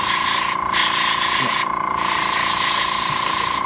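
Airbrush hissing as it sprays weathering paint onto an N-scale freight car model in short trigger pulls. The spray stops briefly about a second in, again around two seconds in, and near the end. A steady whine runs underneath throughout.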